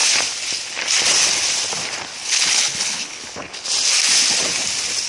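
Footsteps crunching and swishing through dry grass and fallen leaves, a rustling step every second or two.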